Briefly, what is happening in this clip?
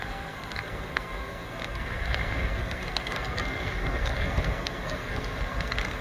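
Riding a Piaggio X Evo 125 scooter on a wet road in rain: wind rushing over the microphone with the hiss of wet tyres and spray, and raindrops ticking on the camera.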